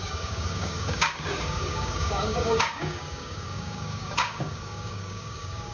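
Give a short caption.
Metal serving utensils clinking against a large aluminium biryani pot while biryani is dished out.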